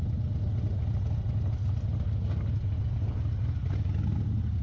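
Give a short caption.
Harley-Davidson Dyna Street Bob's air-cooled V-twin engine running at low speed, a steady low rumble as the bike rolls slowly along a driveway and across grass.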